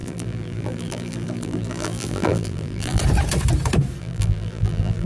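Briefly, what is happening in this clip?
Racing pigeons cooing in clusters of repeated, wavering coos.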